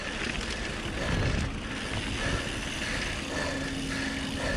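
Mountain bike rolling over hard-packed dirt: steady tyre rumble mixed with wind buffeting the camera microphone.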